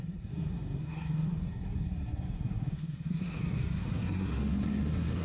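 A motor vehicle engine running steadily, then revving higher from about three and a half seconds in.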